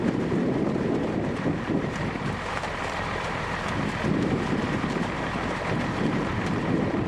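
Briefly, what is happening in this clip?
Water gushing out of a fish-stocking truck's tank through the chute and splashing into the lake, a steady rushing noise, with wind buffeting the microphone.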